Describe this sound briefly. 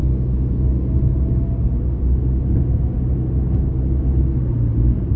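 Road and engine noise inside a moving car cruising on a highway: a steady low rumble, with a faint engine note drifting slowly up and down in pitch.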